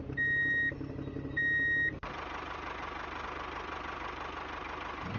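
Engine sound of a miniature walking tractor running steadily, with three loud, evenly spaced beeps in the first two seconds. About two seconds in it cuts to a harsher, noisier engine sound, which rises in pitch near the end.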